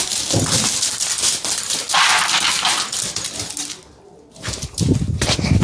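A small dog scuffling and playing on carpet close to the phone, mixed with knocks from the phone being handled and a short, loud, noisy burst in the middle. The sound cuts out for about half a second past the middle, then comes back with low thumps.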